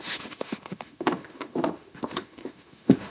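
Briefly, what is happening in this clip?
Handling noise from an iPad being grabbed and held against clothing: irregular rustling and knocks.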